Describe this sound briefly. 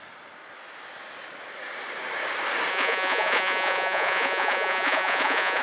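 Great Northern Class 365 electric multiple unit approaching and passing at speed.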